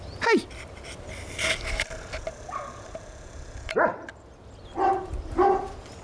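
Dog yelping and whining in short calls that fall in pitch: a loud one about half a second in, another near four seconds, and two softer ones near the end.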